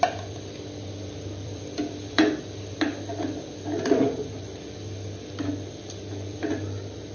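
Steel slotted spoon clinking against the iron kadhai as fried gulab jamuns are scooped out of hot oil: several light, separate clinks over a faint sizzle of frying oil and a low steady hum.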